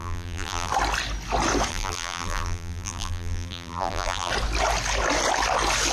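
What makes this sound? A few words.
water splashing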